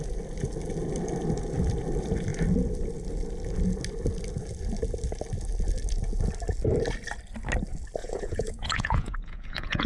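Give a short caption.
Water sloshing and gurgling close to the microphone, with many irregular clicks and knocks.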